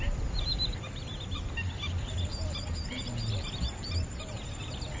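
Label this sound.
birds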